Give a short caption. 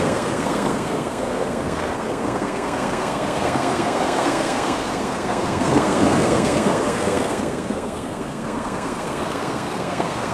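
Sea waves washing in and breaking against a rocky shore.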